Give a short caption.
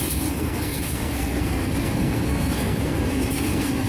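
Freight train of open hopper cars rolling past, steel wheels clacking over the rail joints with a steady rumble.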